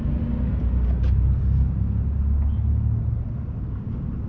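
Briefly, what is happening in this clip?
A vehicle engine running nearby.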